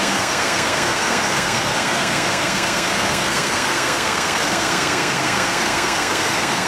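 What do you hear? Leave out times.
Vizier Systems citrus sizer running: steady noise from its roller-chain conveyors, with a faint steady high whine over it.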